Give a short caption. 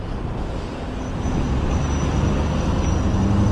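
Road traffic passing on a busy multi-lane street, a steady mix of cars and trucks.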